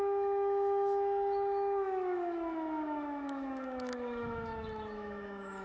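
Civil-defence alarm siren sounding the call-out for the volunteer fire brigade: a steady howl that, about two seconds in, begins winding down, its pitch falling slowly and its level dropping.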